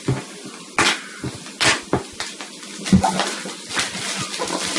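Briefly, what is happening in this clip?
Clear plastic wrapping rustling and crinkling as a new laptop box is unwrapped.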